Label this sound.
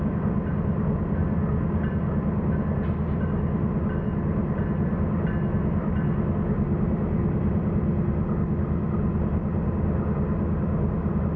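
diesel locomotive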